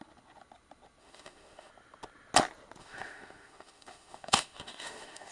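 A small cardboard Kidrobot blind box being pried open by hand: faint rustling and ticking with a few sharp snaps of cardboard, the loudest about two and four seconds in.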